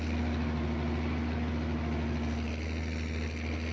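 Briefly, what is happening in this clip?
Zetor tractor's diesel engine running under load, heard close up from the cab, while it pulls a mounted plough through wet soil.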